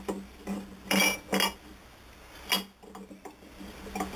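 Bull gear and cone pulley of a South Bend 9A lathe clinking against the spindle and headstock as they are worked onto the spindle by hand: a few sharp metallic clinks, the loudest about a second in and near three seconds in.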